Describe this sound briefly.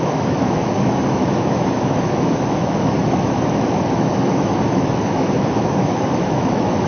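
Steady rush of a river spilling over rocks in a small cascade.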